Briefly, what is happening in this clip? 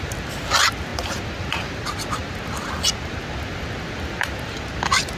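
A utensil scraping and clicking against camp cookware.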